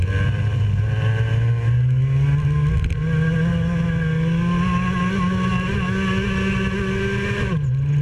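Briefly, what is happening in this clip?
IAME X30 Junior 125cc two-stroke kart engine driving hard around a lap. Its pitch climbs steadily along the straights and falls sharply under braking for the corners, three big drops and a few smaller dips.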